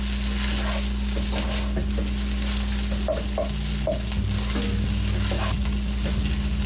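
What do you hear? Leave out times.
Fried rice sizzling in a hot nonstick pan while a plastic spatula stirs and folds it, scraping and knocking against the pan.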